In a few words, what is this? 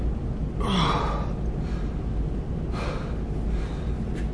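breathing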